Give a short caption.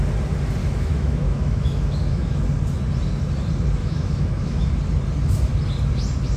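Small birds chirping: scattered single chirps.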